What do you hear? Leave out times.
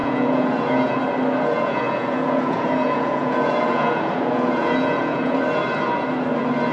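The bells of St. Peter's Basilica pealing continuously, several large bells ringing over one another with no pause.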